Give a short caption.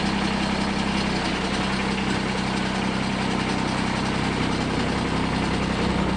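Kubota D722 three-cylinder diesel running steadily on a TG1860 riding tractor, its pitch shifting slightly a couple of times.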